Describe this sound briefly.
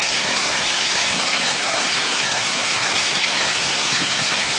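Mountain stream water tumbling over rocks in a small cascade: a steady, even rush and splash.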